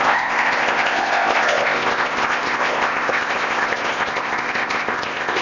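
Theatre audience applauding, dense steady clapping at the end of a sung number.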